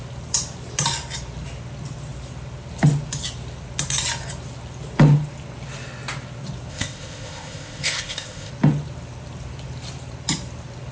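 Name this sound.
chopsticks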